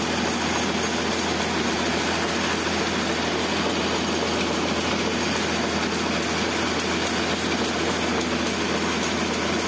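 Steady loud rushing noise of a hose blasting into a concrete girder's prestressing tendon duct to clean it out before grouting, over a steady low machine hum.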